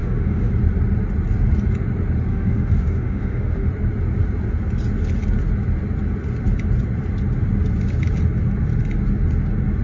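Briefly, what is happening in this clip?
Steady low road and engine noise of a moving car, heard from inside the cabin, with a few faint ticks.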